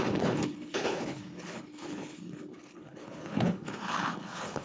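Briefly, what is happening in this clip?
Plastic shrink wrap stretched over a plastic container crinkling and crackling as the container is handled, in irregular bursts.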